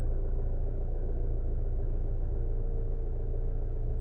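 A steady, loud low rumble with a faint even hum on top, unchanging throughout.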